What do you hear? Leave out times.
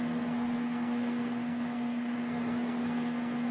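1995 Sharp Comfort Touch 8,500 BTU air conditioner running: blower air noise under a steady hum.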